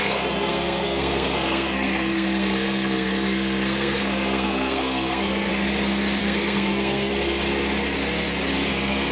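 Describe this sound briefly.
Sanitaire SC679 upright vacuum cleaner running continuously while it is pushed over carpet: a steady rushing motor noise with a low hum and a thin, high-pitched whine.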